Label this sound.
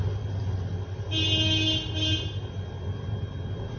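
car horn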